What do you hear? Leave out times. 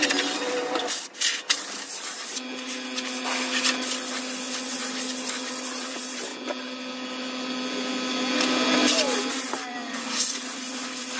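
Rustling, rubbing and knocking as a large shadow box frame and its protective sheet are handled on a work table.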